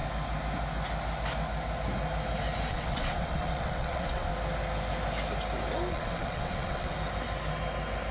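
EMD SD60M diesel-electric locomotive, with a 16-cylinder two-stroke EMD 710 engine, rolling slowly past at close range. Its engine runs with a steady, unbroken drone.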